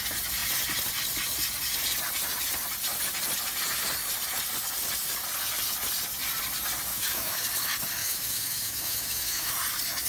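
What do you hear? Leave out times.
Hose-fed spray gun hissing steadily as it sprays cleaning liquid over an engine.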